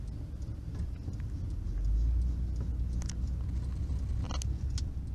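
Autorack freight train rolling past, a steady low rumble with a few sharp clicks of wheels over the rail. The rumble swells in the middle and fades out at the end.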